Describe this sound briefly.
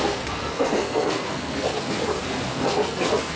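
Yangon Circular Railway train running along the track, heard from inside the carriage.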